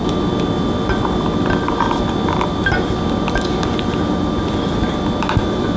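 A few light clinks of a metal spoon and pan rim on a stainless steel saucepan and ceramic bowl as thick custard is stirred and poured, over a steady low hum.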